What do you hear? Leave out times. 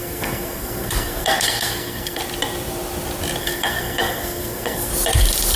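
Ratchet wrench clicking in short runs as a 7/16 socket backs out the hex screws holding the check valve on a grinder pump.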